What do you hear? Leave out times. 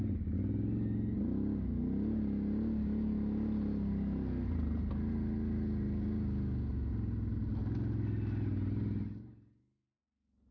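Can-Am Renegade 1000 XMR ATV's V-twin engine running on a trail ride, its pitch rising and falling with the throttle.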